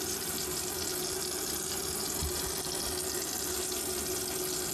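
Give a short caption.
Tap water running steadily into a kitchen sink and down the drain pipes, heard from the cabinet below.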